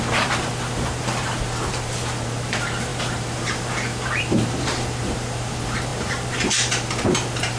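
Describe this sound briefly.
Scattered bird chirps and squawks, some with quick pitch glides, over a steady low hum, broken by a few sharp knocks.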